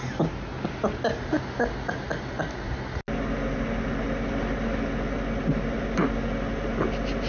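A crash and thud as a wall tapestry comes down under a climbing cat, then a small hard object bouncing with quicker and quicker bounces until it stops. After that, a steady low hum with a few faint clicks.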